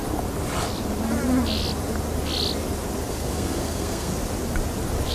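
Southern rough-winged swallow giving short, buzzy call notes, about a third of a second each, in a loose series. A low steady hum runs underneath from about half a second in.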